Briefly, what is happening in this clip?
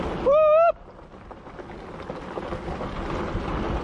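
Wind buffeting the microphone and tyres rumbling over a packed dirt trail as an electric bike is ridden at speed, with scattered clicks and knocks from bumps.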